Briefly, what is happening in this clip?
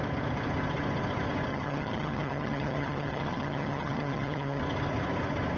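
City bus engine idling steadily: an even, unbroken low hum with a thin steady whine above it.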